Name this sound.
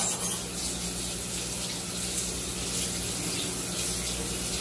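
water tap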